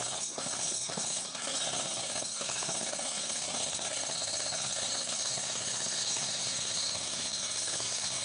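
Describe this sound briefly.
Socom Gear-built Robinson Armament XCR-RDC airsoft electric gun firing full auto on a 9.6 volt battery.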